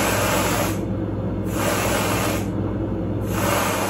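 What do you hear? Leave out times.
Aerosol can of whipped cream spraying dollops onto a pie.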